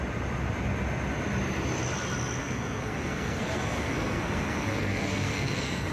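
Steady roadside background noise: a low, continuous rumble of road traffic.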